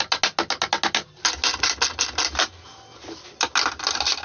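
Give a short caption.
Cordless drill/driver running in two long bursts with a steady whine, working into an aluminium plate on a plywood press top. Later come runs of rapid, even clicking and lighter handling of metal parts.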